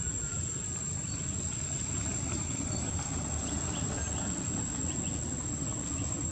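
A steady, high-pitched insect drone, one unbroken tone, over a constant low rumbling noise.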